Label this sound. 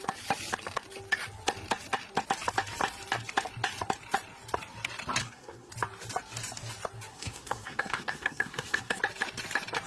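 cleaver chopping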